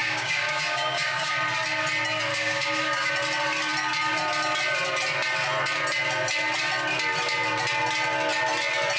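Large cowbells worn by cows and goats in a herd being driven down from the mountain pasture, ringing and clanging together without a break as the animals walk.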